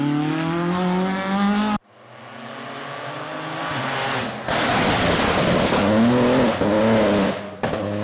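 Rally cars at full throttle in quick succession: a Ford Escort Mk2 rally car accelerating with a rising engine note, then after an abrupt cut a Peugeot 208 rally car approaching with climbing revs and passing close in a loud rush of engine and tyre noise, the engine note wavering through gear changes. A second abrupt cut near the end brings in another rally car running hard.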